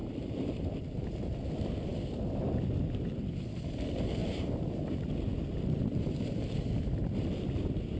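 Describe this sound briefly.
Wind rushing over a moving action camera's microphone during a downhill snowboard run, mixed with the scrape of the board sliding over packed snow.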